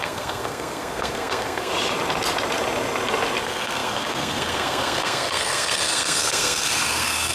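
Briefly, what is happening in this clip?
HO scale model diesel locomotive running past on the layout.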